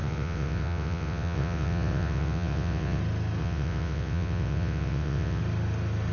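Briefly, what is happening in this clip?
Side-by-side utility vehicle's engine running steadily, a continuous low drone.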